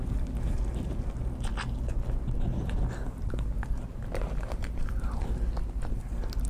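A person biting and chewing food close to the microphone, with scattered sharp crunches and clicks.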